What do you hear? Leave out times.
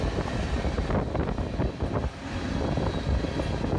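Freight train's covered hopper cars rolling past close by: a steady rumble of steel wheels on the rails, with repeated clacks as the wheels cross rail joints.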